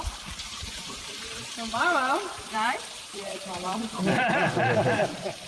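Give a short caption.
Voices of people talking and calling, too indistinct to make out, in three short stretches over a soft steady hiss of trickling water.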